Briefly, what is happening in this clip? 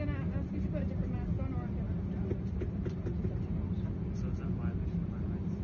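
Steady low rumble of airliner cabin noise, with faint, unintelligible voices of crew and passengers over it.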